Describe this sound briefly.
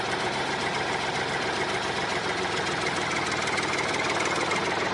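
Truck engine idling steadily.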